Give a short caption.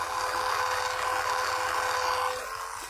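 Electric facial cleansing brush running on its low speed, a steady buzz with a hiss of bristles on skin.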